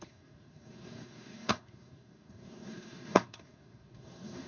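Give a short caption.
Knife slicing through kinetic sand: six strokes, each a soft gritty hiss as the blade pushes through the sand, ending in a sharp click as it meets the table.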